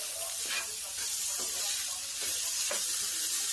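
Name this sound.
frying pan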